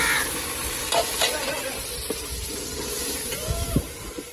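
Metal spoon stirring chicken in an aluminium pot over a wood fire, with a few sharp clinks against the pot over a steady sizzle of cooking.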